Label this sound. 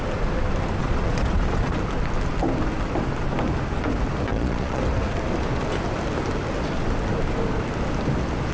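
rain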